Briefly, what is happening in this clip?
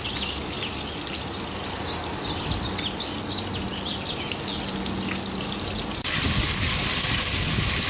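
Water splashing and trickling steadily down a copper rain chain.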